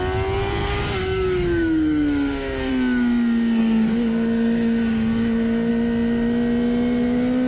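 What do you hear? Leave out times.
Honda CBR1000RR Fireblade's inline-four engine running hard at high revs around a racetrack. Its pitch rises and falls slowly with speed.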